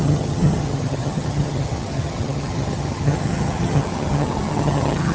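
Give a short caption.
Wind buffeting the camcorder microphone in gusts. Mid-way a motor vehicle passes: a low engine hum with tyre noise swells to a peak and fades again.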